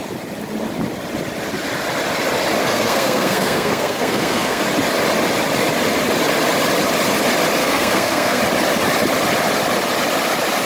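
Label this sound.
ocean waves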